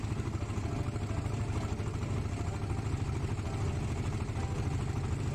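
Fishing boat's engine running steadily under way, a fast, even throb with a hiss of water and wind over it; it cuts in abruptly at the start.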